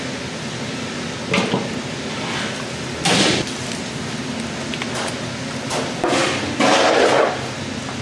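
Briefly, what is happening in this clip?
Steady hum of food-factory kitchen machinery.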